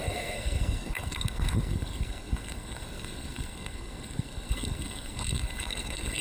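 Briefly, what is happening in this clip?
Muffled sea water sloshing and lapping against a GoPro Hero 2 in its waterproof housing: a low rumble with a few sharp knocks and swells as waves wash over the camera.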